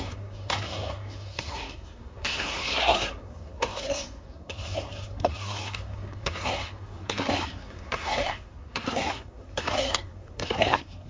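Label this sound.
pan scraping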